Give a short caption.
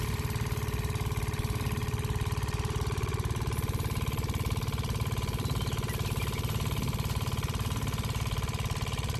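A small engine-like motor running steadily with a fast, even low chugging and a faint held hum above it.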